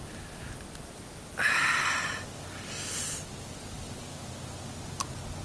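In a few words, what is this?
sniff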